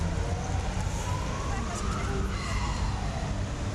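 Distant emergency-vehicle siren wailing: a slow rise in pitch over about two seconds, a fall, then a rise again near the end. Underneath it runs a steady low rumble.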